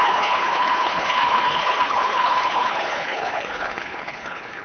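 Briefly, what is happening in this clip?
Audience applauding and cheering, with high held voices over the clapping.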